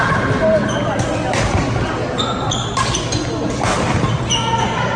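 Badminton racket strings striking a shuttlecock in a doubles rally: four sharp hits, one about every second from about one and a half seconds in. Short high squeaks of court shoes and people's voices come between them.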